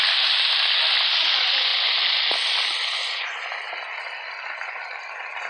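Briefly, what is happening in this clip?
Breaded crappie deep-frying in a wire basket in hot peanut oil.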